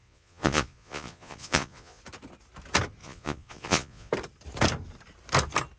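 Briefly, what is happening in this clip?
Hands cleaning the inside of a truck cab.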